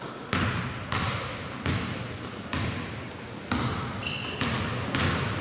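A basketball being dribbled on a hardwood gym floor, bouncing about once a second. Sneakers squeak briefly on the floor about four seconds in.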